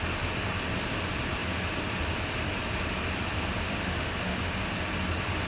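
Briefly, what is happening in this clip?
Steady, even background hiss of room tone with a faint constant hum, unchanging throughout, with no distinct events.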